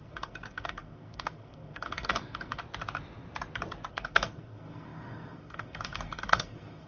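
Typing on a computer keyboard: short runs of quick key clicks with pauses between them, the last run ending about a second before the end.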